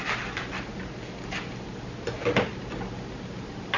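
Light clicks and soft rustles of hands handling slices of toast spread with garlic aioli, a few separate touches with a small cluster midway, over a faint steady low hum.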